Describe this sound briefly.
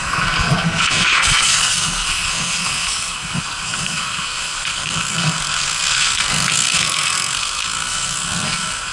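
Mountain bike riding along a dirt singletrack: tyres rolling over the dirt and the bike rattling over roots and bumps, heard from a camera carried on the ride.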